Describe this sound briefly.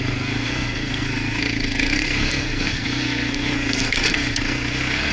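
Polaris Outlaw 525 ATV's KTM-built four-stroke single-cylinder engine running hard under throttle while riding on a snowy trail.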